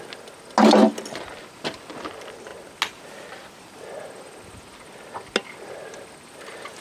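Hand tools working the lock ring off the PTO driving shaft inside an International Harvester 414's clutch housing. There is a brief loud noise about half a second in, then a few sharp clicks spaced a second or more apart.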